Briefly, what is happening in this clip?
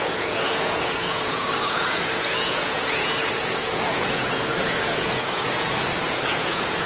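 Electric 1/10-scale R/C stadium trucks racing on a dirt track, their motors whining up and down as they accelerate and brake, over a steady wash of noise and a low steady hum.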